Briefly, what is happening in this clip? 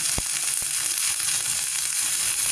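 Stick-welding arc from a 2.6 mm electrode at 70 amps on an EG 250A-SC inverter welder.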